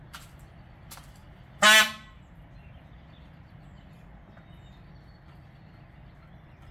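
Male Indian peafowl (peacock) giving a single loud, short call about one and a half seconds in. A couple of faint sharp taps come before it, the bird's beak pecking seed on concrete.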